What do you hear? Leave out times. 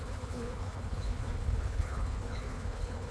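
Steady buzzing drone of a honeybee swarm, many bees in flight around the hive box and the tree.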